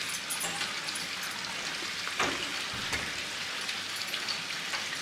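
Steady splashing hiss of a wall spout pouring water into a swimming pool, with a faint knock about two and a half seconds in.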